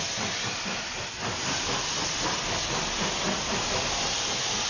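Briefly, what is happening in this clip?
Steady loud hiss of steam from a narrow-gauge steam locomotive standing on the siding.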